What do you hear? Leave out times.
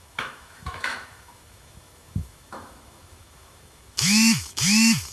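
Hand-threading a chrome shower fitting into a wall valve: light scrapes and a click.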